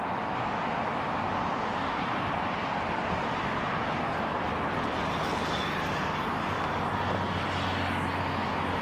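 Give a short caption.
Busy road traffic heard from among it: a steady rush of road noise with vehicle engines passing. Car horns honk now and then.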